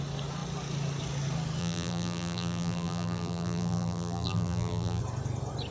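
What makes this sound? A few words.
engine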